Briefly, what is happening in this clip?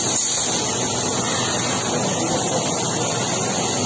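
Steady factory-floor machinery noise: a constant rushing din with a high hiss over it, level and unbroken.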